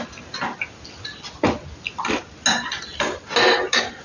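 Eating by hand from a plate: an irregular string of short, faint clicks and smacks from chewing and fingers working rice and curry on the plate.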